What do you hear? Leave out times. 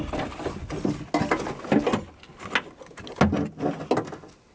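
Irregular clicks, knocks and rattles of a car door's lock actuator and its metal lock rod being worked loose by hand inside the stripped door shell.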